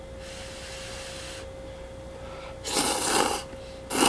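A person slurping instant cup noodles: a soft slurp of noodles early on, then a louder slurp of soup from the cup about two and a half seconds in, followed by two short breaths. A steady faint hum runs underneath.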